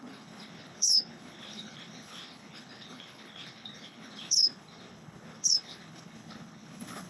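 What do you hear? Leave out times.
Male star finch calling to his mate.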